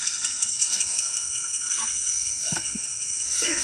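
Steady high-pitched trilling chorus of night insects. A few faint knocks and rustles of handling come through about halfway and near the end.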